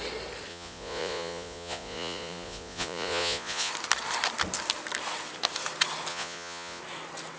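Breathing and sniffing close to the microphone, a soft puff about once a second, for the first half. Then a scatter of small sharp clicks and taps from hands handling parts, with a steady low hum setting in about five and a half seconds in.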